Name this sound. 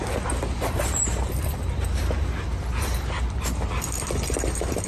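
dog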